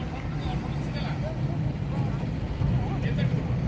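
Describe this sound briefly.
People talking back and forth at a roadside, with vehicle noise in the background.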